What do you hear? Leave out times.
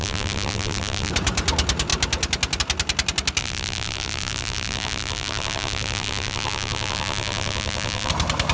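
Old single-cylinder Petter diesel engine running under load as it belt-drives a large wheat thresher, its exhaust a rapid, even, sharp beat. It labours slowly and smokes heavily; the owner says it is too small and worn out for the big thresher.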